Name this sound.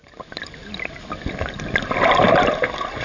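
river water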